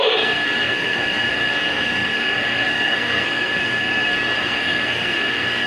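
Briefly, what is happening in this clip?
Steady electrical hum with several high, steady whining tones, unchanging in level and pitch.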